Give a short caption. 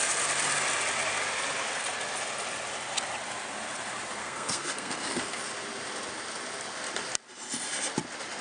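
Rebuilt Lionel 2-4-2 Scout O-gauge toy steam locomotive and tender running on three-rail track.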